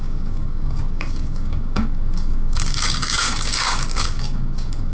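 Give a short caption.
Foil wrappers of Upper Deck hockey card packs crinkling and tearing as packs are ripped open and the cards handled, in several short rustles.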